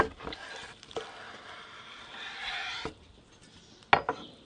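Large knife slicing through the crusty bark of a smoked beef brisket on a wooden cutting board. A few light taps, a steady scraping cut lasting about three seconds, then two sharp knocks on the board a little after four seconds in.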